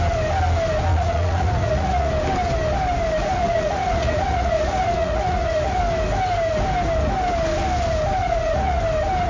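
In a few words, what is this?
siren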